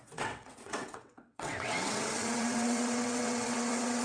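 Electric food processor: a few knocks, then about a second and a half in the motor starts suddenly, spins up briefly and settles into a steady loud whine as it blends a wet marinade of fresh coriander, green chili and coconut milk.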